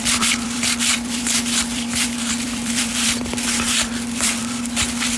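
Cardboard 1989 Fleer baseball cards being thumbed through one at a time, each card slid off the stack with a quick papery scrape or flick, a few per second at an uneven pace. A faint steady hum sits underneath.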